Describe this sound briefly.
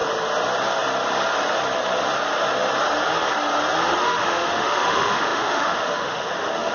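Chrysler PT Cruiser four-cylinder engine running, its speed rising and falling. The owner says the engine needs tuning and a scan to identify its faults.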